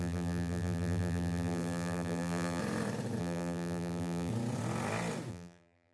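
Cison FL4-175 four-cylinder flathead model engine running on nitro-methanol glow fuel on its first start, its speed rising and falling a little midway. About five seconds in it dies, the pitch falling as it spins down and stops.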